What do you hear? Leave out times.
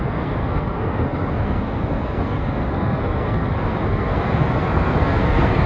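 Wind rushing over the plane's onboard camera as the RC plane glides with its folding propeller stopped.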